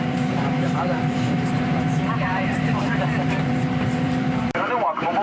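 Steady low hum of a parked airliner's cabin, a Boeing 737-900, with faint voices under it. The hum cuts off suddenly about four and a half seconds in, and a cabin announcement over the public-address system begins.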